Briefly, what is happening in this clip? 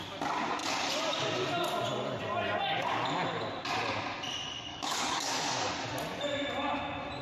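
Frontenis rally.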